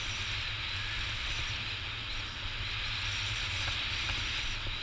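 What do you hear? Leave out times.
Wind buffeting the microphone during a fast run down a steep ski slope, over a steady hiss of edges scraping on packed snow.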